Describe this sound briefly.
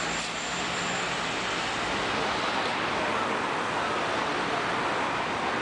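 Steady street traffic noise at a busy city intersection: a loud, even rush of passing vehicles.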